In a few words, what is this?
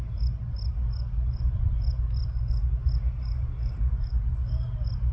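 cricket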